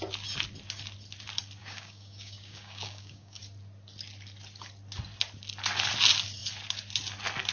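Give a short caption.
Hands mixing and kneading besan and wheat flour with water in a glass bowl: irregular squishing and rustling.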